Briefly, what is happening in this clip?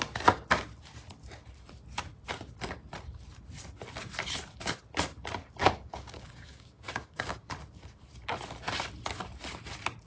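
A deck of tarot cards being shuffled by hand, packets of cards dropped from one hand onto the other.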